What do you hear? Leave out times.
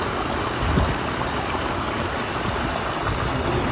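Creek water pouring over a low concrete weir and churning into white water below, a steady rushing.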